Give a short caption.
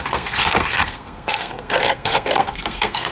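Scissors snipping through red cardstock, in runs of quick cuts separated by short pauses.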